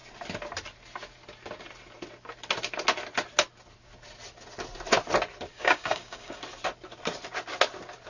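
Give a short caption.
Scissors snipping and an action figure's cardboard box and plastic packaging rustling and clicking in quick, irregular bursts as the box is cut open and unpacked.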